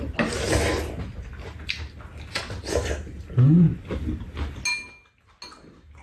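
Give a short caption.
Eating at the table: metal spoons and chopsticks clicking against ceramic bowls while bean sprout soup is slurped and chewed.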